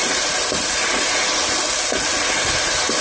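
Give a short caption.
Masala paste of onions, green chillies and ground spices sizzling steadily in oil in a metal kadhai, the masala frying through. A metal ladle stirs it, clicking against the pan a few times.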